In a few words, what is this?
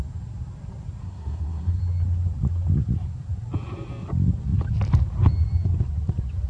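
animal call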